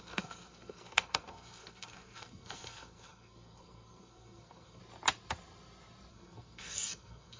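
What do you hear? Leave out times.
Sheets of paper and card being handled and lined up on a sliding paper trimmer: scattered rustles, light taps and clicks, with a few brief scrapes of paper sliding.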